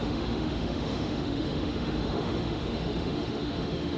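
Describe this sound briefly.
Automatic offset plate processor running steadily as a printing plate passes through it: an even mechanical hum and hiss with a faint steady high whine.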